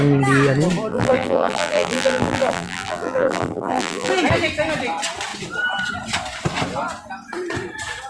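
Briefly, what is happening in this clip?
Voices of players and onlookers calling out and chattering over each other, opening with one long drawn-out call, with a few sharp knocks mixed in.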